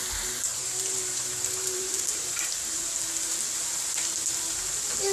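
Batter-coated gimmari (seaweed-wrapped glass-noodle rolls) frying in hot oil in a wok: a steady sizzle with scattered crackles and pops.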